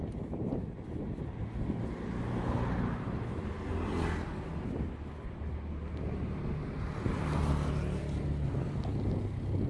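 A motorcycle engine running nearby, a steady low hum that grows louder through the middle as it passes, heard from a moving bicycle.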